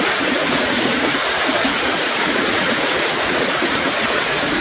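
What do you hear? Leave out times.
Steady rush of a shallow stream running over rocks, with a few faint clicks.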